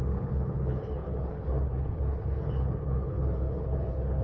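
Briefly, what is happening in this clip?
ČSD class EM 29.0 electric rack-railway multiple unit running steadily, heard from the driver's cab: a constant low drone with a steady motor and gear whine over the running noise.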